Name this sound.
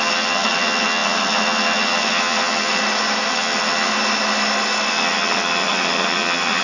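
pipe threading machine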